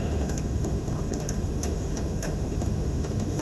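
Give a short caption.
Panasonic WC09H3E3 heat-pump outdoor unit.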